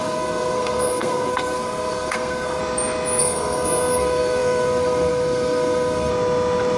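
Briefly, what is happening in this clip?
Hyster N40FR reach truck's electric hydraulic pump motor whining steadily as the mast lifts the forks.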